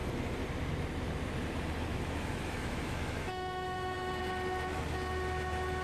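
Speed boat's engine running steadily under way, with wind and water rushing past. A little past halfway, a steady pitched tone comes in over it, breaks off briefly and resumes.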